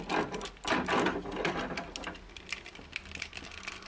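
Plastic parts of a Transformers Masterpiece MP-27 Ironhide figure clicking and creaking as its stiff hinges are forced and pieces are pushed into place: a run of sharp, irregular clicks and taps.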